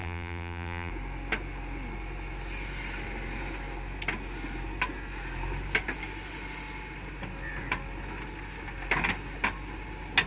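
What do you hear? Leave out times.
JCB 3DX backhoe loader's diesel engine running steadily under load while the backhoe digs soil, with frequent short, irregular knocks and clanks from the bucket and arm working.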